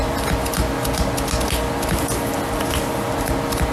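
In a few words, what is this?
sponge dabbing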